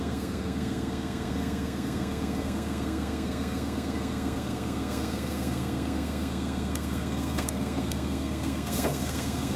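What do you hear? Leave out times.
Inside a Class 317 electric multiple unit.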